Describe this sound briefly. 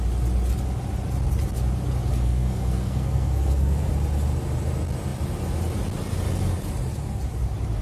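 Bus engine running with road noise, heard from inside the passenger cabin as a steady low drone.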